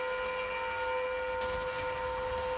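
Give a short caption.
A WAP-5 electric locomotive sounds one long, steady horn as it approaches at speed.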